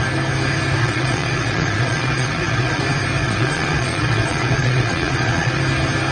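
Stand mixer's motor running at a steady hum as its dough hook kneads wet focaccia dough in a steel bowl.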